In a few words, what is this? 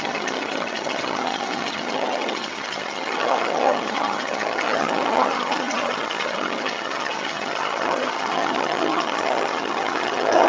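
water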